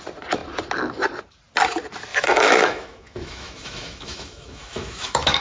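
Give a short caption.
Clear plastic toy parts being pulled out of foam packing inserts by hand.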